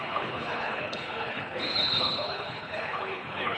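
Players shouting and calling over one another in a large, echoing hall, with thuds of dodgeballs being thrown and hitting, and a short shrill high note a little after one and a half seconds in.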